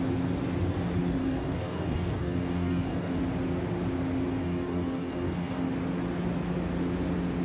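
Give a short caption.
Electric commuter trains at a station platform, running with a steady hum and a continuous high whine.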